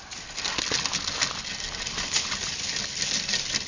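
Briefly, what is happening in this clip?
Grass and weeds rustling and crackling as a hooked fish is lifted out and swung through the bankside vegetation.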